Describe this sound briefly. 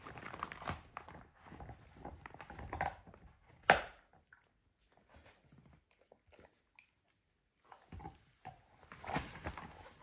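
Dog gnawing a lamb bone: irregular wet crunches and sharp clicks of teeth on bone.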